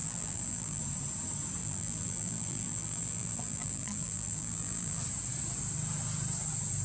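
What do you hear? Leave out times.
Insects droning in a steady high-pitched chorus, with a low rumble underneath.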